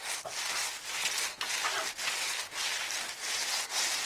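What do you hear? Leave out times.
Wet clay-and-straw mix being pressed and rubbed into a cracked straw-clay wall by a gloved hand, the straw crackling and scraping.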